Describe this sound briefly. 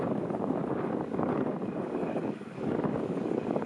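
A railroad crossing signal bell ringing in rapid, even strokes, faint under a loud, steady engine drone.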